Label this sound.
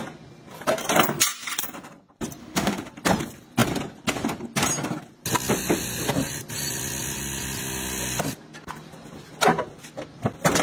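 hammer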